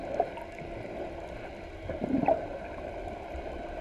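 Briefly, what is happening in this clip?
Underwater sound through a camera's waterproof housing: a steady low hum with muffled gurgling bursts of a snorkeler breathing out bubbles through his snorkel.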